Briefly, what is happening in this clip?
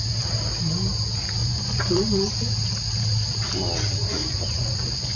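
Steady, high-pitched insect chorus, an unbroken shrill drone at two pitches, over a low background hum, with faint short calls and a few sharp clicks scattered through it.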